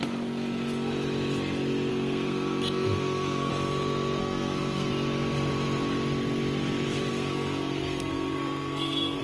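A steady motor hum with an even drone that holds the same pitch throughout, and a few light clicks.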